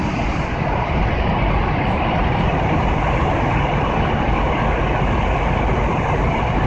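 Airliner cabin noise: the steady, even rush of the engines and airflow heard from inside the passenger cabin.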